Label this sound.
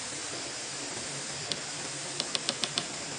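clicking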